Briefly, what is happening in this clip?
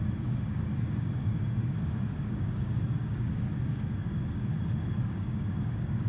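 Steady cabin noise inside a Boeing 787-9 Dreamliner on its descent: a low, even rumble of engines and airflow, with faint steady tones above it.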